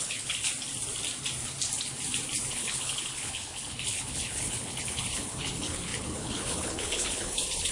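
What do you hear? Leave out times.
Heavy rain pouring down on clay tile roofs and a paved street: a steady hiss dense with the patter of drops.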